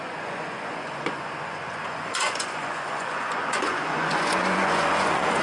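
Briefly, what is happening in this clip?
Stainless-steel bowls clinking as they are handled on a street-food stall's counter, a few sharp clinks.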